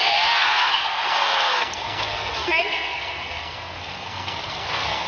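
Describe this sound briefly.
Arena crowd noise at a badminton match.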